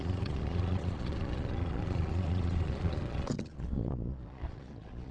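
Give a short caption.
Boat motor running steadily under way.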